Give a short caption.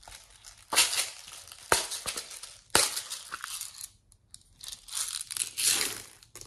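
Close handling of small plastic containers of glitter, sequins and foam beads being opened and shaken out over slime: irregular bursts of rustling and scattering, with sharp plastic clicks now and then.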